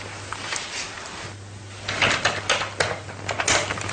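A run of light plastic clicks starting about two seconds in, from a corded desk telephone being handled and its buttons pressed to dial.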